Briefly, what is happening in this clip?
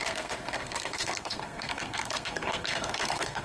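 Plastic Oreo cookie packaging crinkling and crackling as it is handled, a dense run of irregular sharp crackles and clicks.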